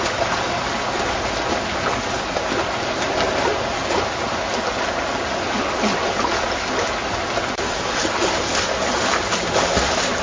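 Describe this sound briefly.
Continuous water splashing and churning from swimmers' front-crawl strokes, with a faint steady hum underneath.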